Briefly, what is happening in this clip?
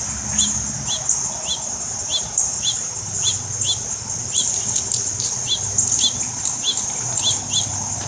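Outdoor insect chorus.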